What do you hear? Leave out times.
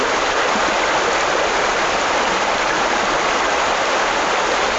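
Shallow, clear river running over a stony riffle: a steady, even rush of flowing water.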